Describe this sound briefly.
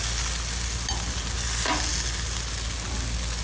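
Pork longganisa sausages sizzling on a hot grill grate, with sharp clicks of metal tongs against the sausages and grate as they are turned and lifted off.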